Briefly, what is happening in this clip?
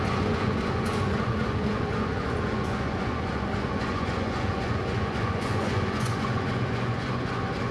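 Diesel locomotive engine running steadily as the locomotive rolls slowly at low speed, its hum fading a little over time.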